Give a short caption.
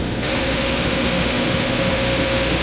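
A faint, steady single tone with hiss from an old videotape transfer.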